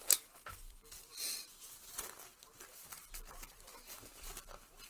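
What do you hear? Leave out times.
Handling noises: scattered clicks, rustling and crinkling of packaging.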